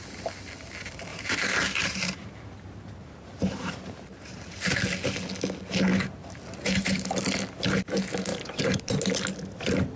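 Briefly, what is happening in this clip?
Slime ASMR handling sounds in three parts. First, hands press and pull clear slime over purple beads with dense crackling.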